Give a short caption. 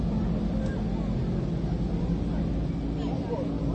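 A vehicle engine running steadily close by.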